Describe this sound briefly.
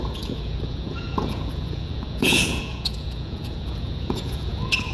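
Tennis ball hit back and forth with rackets and bouncing on a hard court during a rally.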